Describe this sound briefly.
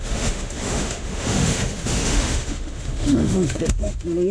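Hands rummaging through rubbish in a dumpster: plastic bags rustling and crinkling while sheets of plasterboard and cardboard shift, knock and clatter against each other and the bin.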